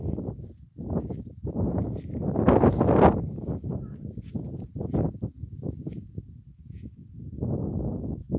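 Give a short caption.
Draft horses close by: a run of short, rough horse noises and knocks as they move about.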